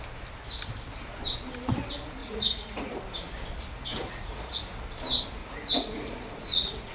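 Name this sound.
bird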